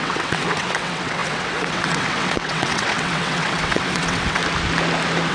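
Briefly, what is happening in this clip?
Light rain falling.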